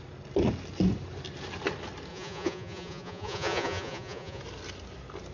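Cardboard and plastic packaging being handled: two sharp knocks about half a second in, a few lighter clicks, then a short rustle of cardboard and plastic wrap near the middle.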